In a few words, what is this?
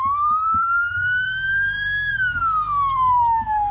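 siren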